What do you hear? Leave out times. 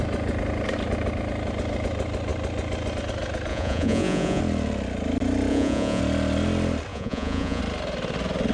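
2022 Beta RR 300 two-stroke single-cylinder enduro engine revving up and down under load as it is ridden off-road, its pitch rising and falling again and again as the throttle is worked.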